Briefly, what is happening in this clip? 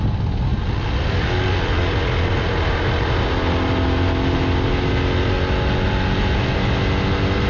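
A motorcycle engine running under way, its pitch holding.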